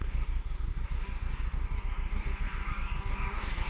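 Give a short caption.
A 27cc two-stroke gas engine in a large-scale FG RC truck revving up and down as the truck drives and spins in snow.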